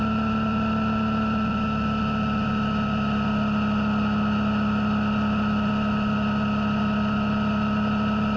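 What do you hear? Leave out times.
Motorcycle engine running steadily while cruising along a road, with a steady high whine over the engine note.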